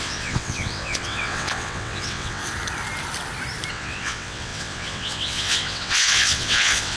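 Small birds chirping faintly in an outdoor background, then two loud swishing steps through dry grass about five and a half and six and a half seconds in.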